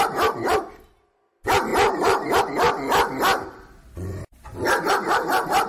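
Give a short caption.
Dog barking in quick runs of about seven barks each, the runs coming one after another with short pauses between them.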